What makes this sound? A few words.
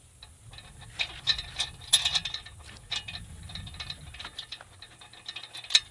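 hoist chain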